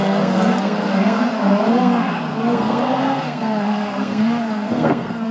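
Several folkrace cars' engines revving up and down as they race round a dirt track, their pitches rising and falling against one another. A sharp crack about five seconds in.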